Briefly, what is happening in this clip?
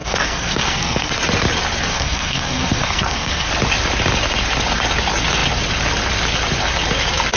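Steady rain falling, with scattered sharper drop ticks.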